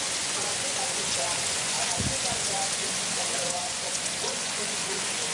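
Heavy rain falling steadily on pavement, with a short low thump a little over two seconds in.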